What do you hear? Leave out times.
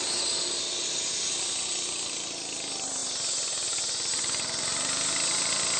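Diesel walk-behind concrete floor saw running under load, its engine droning steadily while the blade wet-cuts into a concrete slab with a gritty hiss.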